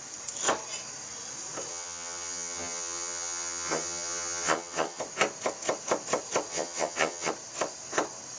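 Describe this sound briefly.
Kitchen knife chopping ginger on a wooden cutting board.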